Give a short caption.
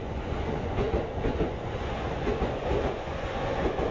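JR East E231-series electric train accelerating away past the platform: the traction motors give a whine that rises in pitch over a low rumble, while the wheels clack over the rail joints.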